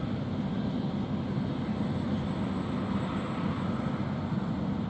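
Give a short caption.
John Deere X9 1100 combine harvester running loud and steady while cutting wheat, engine and threshing machinery together.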